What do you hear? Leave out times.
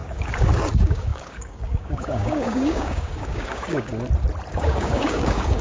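Wind rumbling on the microphone over the rush of a trout stream.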